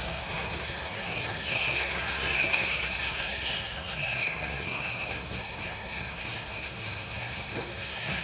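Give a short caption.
Steady high-pitched insect chorus buzzing in tropical forest.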